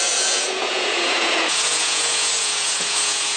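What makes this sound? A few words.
cut-off saw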